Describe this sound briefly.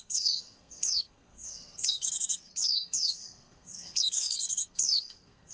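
White-eyes (pleci) calling: rapid high-pitched chirps, short sweeping whistles and fast trills, played as a lure call to draw in wild white-eyes.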